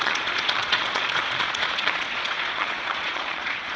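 A congregation applauding: many hands clapping in a steady, dense patter that begins to thin out near the end.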